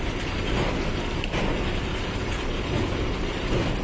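Truck driving along a highway, heard from inside the cab: a steady, loud mix of engine and road noise.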